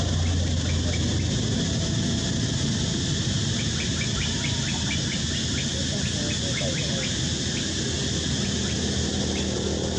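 Outdoor ambience: a steady low rumble under a high, even insect drone, with short chirps repeating a few times a second.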